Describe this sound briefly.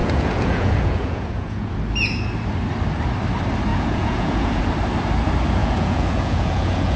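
A steady low rumble throughout.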